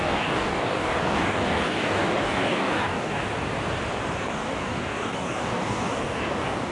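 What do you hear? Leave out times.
Steady rush of whitewater from the river and the flood-diversion tunnel outlet.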